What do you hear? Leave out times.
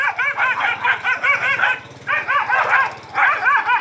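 Dog yapping.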